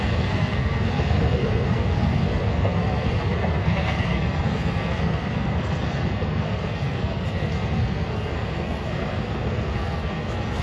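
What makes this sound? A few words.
freight train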